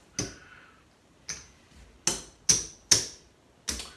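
Casino chips clicking against each other as they are picked up off the felt craps layout. About six sharp, irregularly spaced clacks, the loudest in the second half: the losing place bets being cleared after a seven-out.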